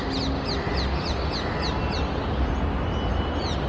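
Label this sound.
birds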